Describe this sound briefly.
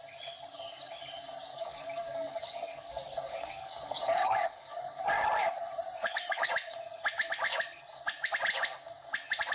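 Common quail (batair) calls.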